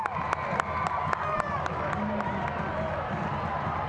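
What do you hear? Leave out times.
Stadium crowd noise after a goal.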